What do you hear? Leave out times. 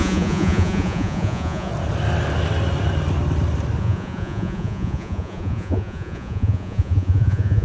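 Street traffic: car and motorbike engines running close by on the road.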